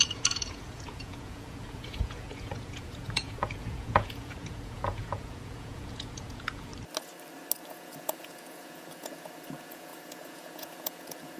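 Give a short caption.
Close-up eating sounds: chewing a potato and bacon pancake, with small clicks and clinks of metal chopsticks against a ceramic plate.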